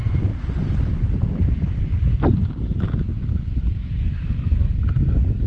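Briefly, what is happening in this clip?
Wind buffeting an action camera's microphone in a steady low rumble, with small waves washing on a sand beach beneath it.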